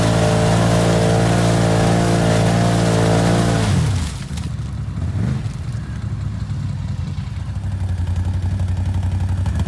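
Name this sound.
ATV engine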